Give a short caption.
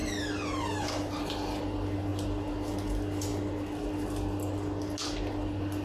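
African grey parrot feeding on food held in its foot, its beak making scattered small clicks and crunches.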